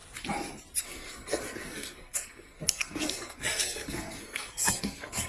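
Close-up eating sounds: irregular noisy slurps of noodles and chewing, with a few sharp clicks from chopsticks or bowls.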